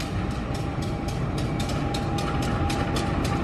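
Diesel-hauled passenger train rolling slowly into the station: the locomotive's engine rumbles under a quick run of sharp wheel clicks over rail joints, with a thin steady whine above, growing louder as it draws alongside.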